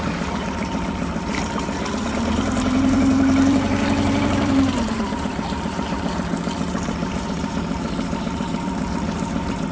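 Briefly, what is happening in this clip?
Boat motor running at low speed while the boat follows the hooked fish.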